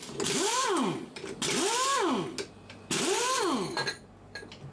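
Pneumatic impact wrench run in three short bursts, each spinning up and winding down in pitch over a hiss of exhaust air, as it backs bolts out of a cast-iron plate. A few light metallic clinks follow near the end.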